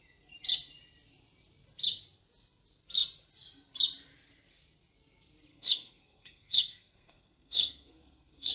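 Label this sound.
sparrow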